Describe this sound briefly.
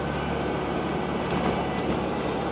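Steady car engine hum and road noise inside the cabin while driving on a snow-covered road.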